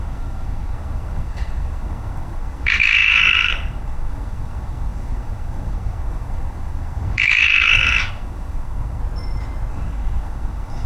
Soundscapes > Nature
Pacific Chorus Frog Call
The call of a Pacific Tree Frog aka Pacific Chorus Frog, in my backyard in Olympia, WA. Background sounds include a different frog, chimes, birds, and other neighborhood sounds. Recorded with Zoom F3 and SO.1 omni mics.